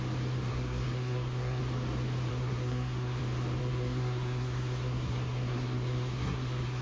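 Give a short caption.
A 115 hp outboard motor runs steadily at cruising speed, its low drone unchanging, over the rush of water and wind as the boat planes.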